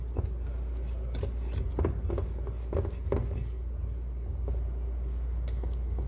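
Wire whisk stirring thick pancake batter in a bowl, with irregular clicks and knocks of the whisk against the bowl, most of them in the first half.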